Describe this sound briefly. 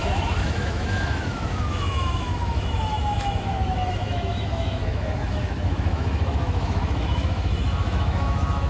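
Busy street traffic: auto-rickshaw and motorbike engines running with short horn honks several times, under a hubbub of voices.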